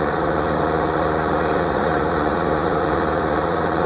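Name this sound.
aircraft engine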